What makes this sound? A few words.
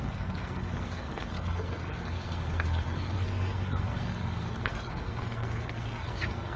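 ambient noise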